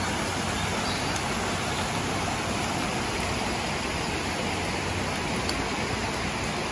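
Steady hiss of light rain falling in woodland, mixed with the shallow river running over stones.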